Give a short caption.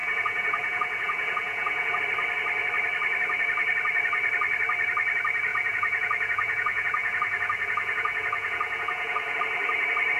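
Slow-scan television (SSTV) picture signal on the 20-metre amateur band, received in Scottie 2 mode and played through an HF transceiver's speaker. It is a steady, warbling screech of shifting tones with a fast, regular ticking of line-sync pulses as each line of the image is sent.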